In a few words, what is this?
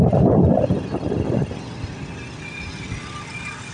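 wind noise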